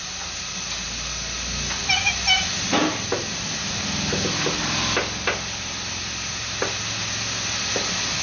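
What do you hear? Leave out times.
Scattered light knocks and clanks over a steady low hum.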